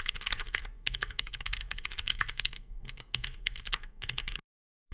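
Fast typing on a computer keyboard: a quick, uneven run of key clicks with brief pauses, stopping about four and a half seconds in with a few last clicks after.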